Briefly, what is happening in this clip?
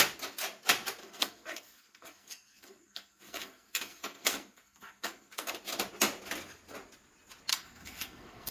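Thin aluminium floor slats clattering and clicking as they are handled and slotted into an aluminium cabinet frame, many irregular light knocks and rattles.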